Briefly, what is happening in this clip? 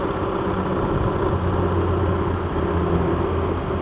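An engine running steadily: a low rumble that rises and falls in strength under an even hum.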